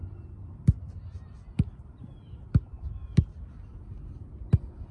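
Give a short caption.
Soccer balls being struck by foot in a passing drill.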